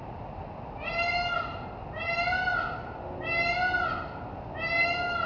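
Peacock giving four loud calls in quick succession, starting about half a second in; each call lasts just under a second, with a pitch that rises slightly and falls back.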